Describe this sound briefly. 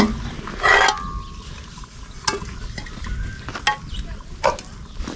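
Cooking utensils clinking and knocking against metal pots and dishes: about six sharp strikes.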